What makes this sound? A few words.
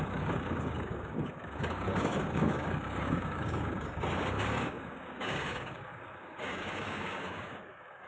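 tractor engine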